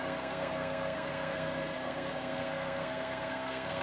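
A steady machine hum holding a few constant tones, with faint clicks and rustles of hands working a plastic pipe fitting.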